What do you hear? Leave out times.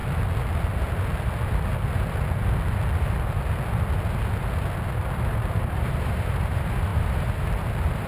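Steady rush of airflow buffeting the onboard camera's microphone on a Skywalker 1900 radio-controlled plane in flight, a constant noise heaviest in the low end.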